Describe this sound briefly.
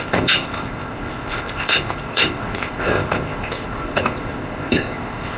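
Metal forks clinking and scraping on ceramic plates as spaghetti is twirled and eaten: scattered light clicks.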